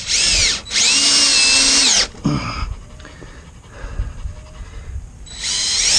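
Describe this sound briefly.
Cordless drill driving a screw into a pine 2x4: the motor whines in a short burst.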